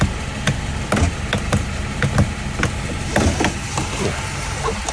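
Scattered light clicks and knocks from handling the car's driver door and power-window switch, over a steady low rumble.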